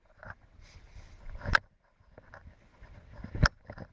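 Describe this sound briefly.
Handling noise of a hand working a fly rod's cork grip right beside the camera: several sharp knocks.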